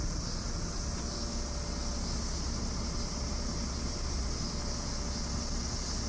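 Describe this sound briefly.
Steady outdoor background noise.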